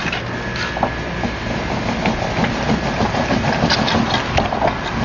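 Clicks and light metal knocks from a roll-out van awning's aluminium support legs and frame being handled while the awning is wound in, with one sharp knock near the end, over a steady low rumble.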